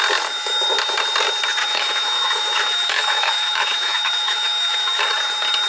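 Crackling and scraping of dirt and debris being cleared by hand off a rusted steel truck-cab floor, with many small clicks and a thin steady high whine throughout.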